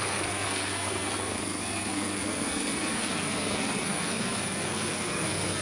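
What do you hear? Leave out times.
AgustaWestland AW139 twin-turboshaft helicopter lifting off and climbing away overhead: a loud, steady rush of rotor and engine noise with a high, steady turbine whine.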